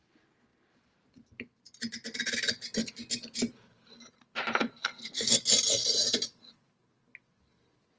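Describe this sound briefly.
Metal casting flask scraping and rubbing in the cradle of a Torit No. 7 centrifugal dental casting machine as it is worked loose and pulled out. There are a few light clicks.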